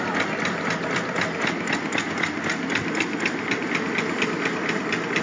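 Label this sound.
incense stick machine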